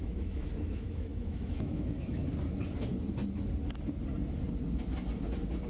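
Passenger train running along the track, heard from inside the carriage: a steady, loud low rumble with scattered clicks and knocks.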